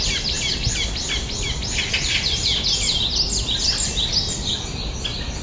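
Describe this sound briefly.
Several songbirds singing, one high, fast trilled or chirping phrase after another with hardly a break, over a low steady background rumble.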